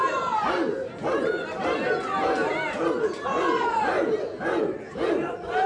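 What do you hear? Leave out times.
Wrestling crowd yelling and shouting: many overlapping voices, many of them high-pitched children's voices, with no clear words.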